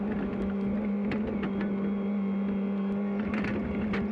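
Hitachi 50 mini excavator's engine running steadily at a constant pitch, with scattered sharp clanks and knocks.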